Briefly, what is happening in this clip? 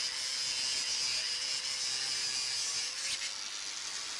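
Angle grinder with a cutting disc slicing through a hollow clay brick.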